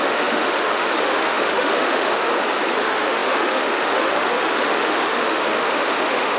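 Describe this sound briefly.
Fast, shallow river water rushing steadily over a riffle, heard close to the water.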